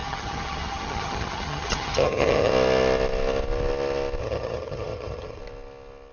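ARB air compressor running while re-inflating tires. About one and a half seconds in there is a sharp click, then a loud, sustained pitched tone that fades away over the next four seconds.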